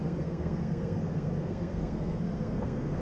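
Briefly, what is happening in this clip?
Jeep driving steadily on a gravel dirt road: engine running at a constant speed under the rumble of tyres on gravel.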